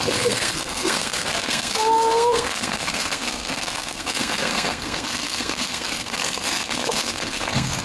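Handheld wire sparkler burning, fizzing with a continuous fine crackle.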